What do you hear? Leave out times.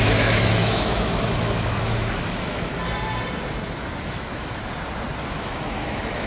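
City street traffic: a heavy engine humming steadily.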